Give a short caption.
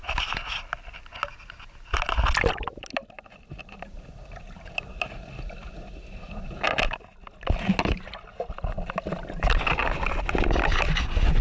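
Water sloshing and gurgling around a snorkeller's camera at the surface, with sharp knocks and scrapes as it is handled.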